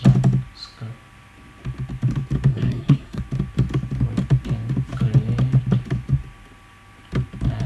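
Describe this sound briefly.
Typing on a computer keyboard: quick runs of key clicks.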